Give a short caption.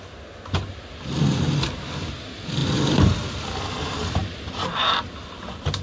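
Intermittent handling sounds around an idle sliding miter saw: light rubbing and scraping with a few sharp knocks.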